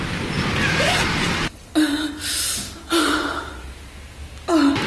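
A person gasping in short, sharp gasps, three of them roughly a second apart, each falling in pitch, with a hissing breath in between.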